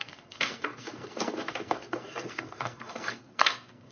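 Plastic packaging crinkling and rustling as cables are handled and pulled out of a cardboard box, in irregular crackles with a louder crinkle about three and a half seconds in.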